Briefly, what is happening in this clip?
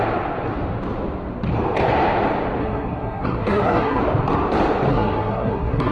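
Squash rally.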